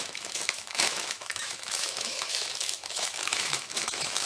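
Plastic packaging crinkling and crackling as it is handled and unfolded, an irregular run of small crackles with no pauses.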